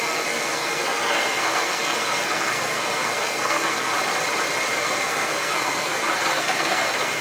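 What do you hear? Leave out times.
Tree 2UVR milling machine spindle running steadily while a half-inch end mill cuts into a metal workpiece.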